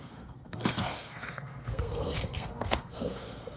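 Pages of a hardback picture book being turned by hand: faint paper rustling with a few short sharp clicks.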